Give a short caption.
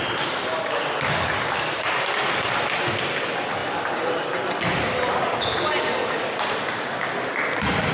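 Table tennis balls clicking irregularly off bats and tables from several matches played at once, over background chatter.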